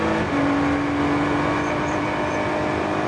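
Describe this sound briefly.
Ginetta G56 GTA race car engine at full throttle, heard from inside the cockpit, pulling steadily with two quick upshifts.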